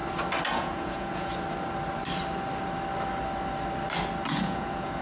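Metal tongs clinking against a skillet and plate while stir-fried beef is served out: four sharp clinks, the last two close together, over a steady low hum.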